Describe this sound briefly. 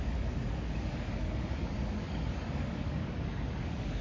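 Road traffic driving past close by: cars and vans moving along the roadway, giving a steady mix of engine and tyre noise.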